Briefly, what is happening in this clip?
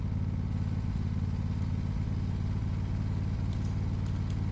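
A 16 hp Simplicity lawn tractor's engine idling steadily.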